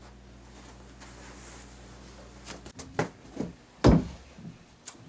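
Footsteps on a wooden staircase: a run of knocks and thuds about half a second apart in the second half, one of them heavier and deeper. Before them there is a faint steady hum.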